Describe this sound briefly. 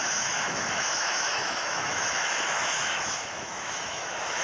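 Boeing 787-8 jet engines at taxi power: a steady whine over a rush of air as the airliner taxis.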